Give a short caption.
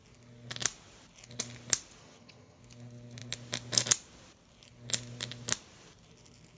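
Homemade Jacob's ladder, driven by a MOSFET high-voltage driver: the arc between two copper wires buzzes and crackles.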